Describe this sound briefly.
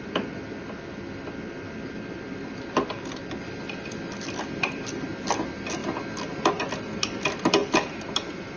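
Scattered metal clicks and taps of hand work on a car's underside by the transmission bellhousing, over a steady mechanical hum.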